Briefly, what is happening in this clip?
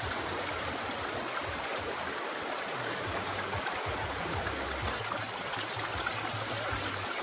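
Shallow stream running over rocks, a steady rush of water.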